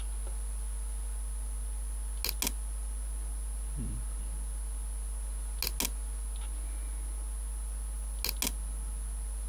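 Three computer mouse double-clicks, one pair about every three seconds, over a steady low hum.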